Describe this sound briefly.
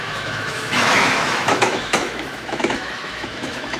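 Small wheels of a rollator converted into a hay cart rattling as it is pushed over brick paving.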